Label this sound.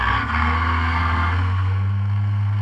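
kart engine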